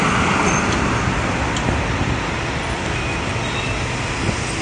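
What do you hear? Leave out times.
Steady motor and traffic noise of a city street at a construction site.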